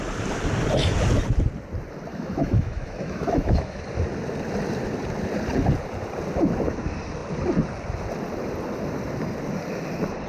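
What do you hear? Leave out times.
Rushing water of a shallow river rapid around a sit-on-top kayak, with repeated knocks and splashes as the paddle pushes against the rocky bottom to free the kayak where it has run aground.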